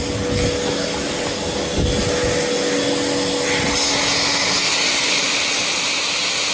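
Portable carpet-cleaning extractor with a three-stage vacuum running steadily, with a low thump about one and a half seconds in. About three and a half seconds in, a loud hiss of water spraying from the upholstery tool starts and stops shortly before the end, as the cool water is flushed out of the line.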